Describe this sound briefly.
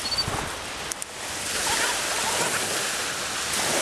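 North Sea surf washing onto a sandy beach: a steady rush of breaking waves that swells and eases.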